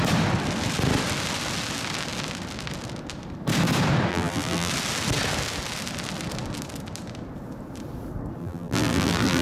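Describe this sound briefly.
Fireworks display heard from right beside the firing site: a rapid series of launch thumps and shell bursts, with comets fired in quick succession.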